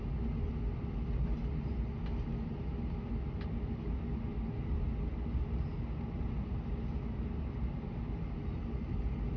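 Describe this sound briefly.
Cabin noise of an Airbus A320-232 taxiing, heard from a seat over the wing: a steady low rumble with the IAE V2500 engines humming at idle.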